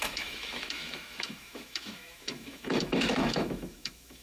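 A door being shut with a thunk about three seconds in, after a few light clicks.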